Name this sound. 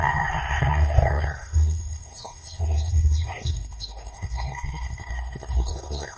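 rooster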